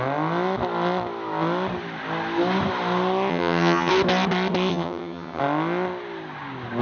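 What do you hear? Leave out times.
Nissan 370Z drifting in donuts.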